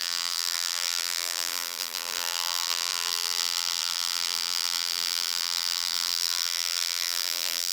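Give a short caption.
Two-stroke chainsaw cutting into an ash trunk at full throttle in three long stretches, the revs dropping and climbing back up between them.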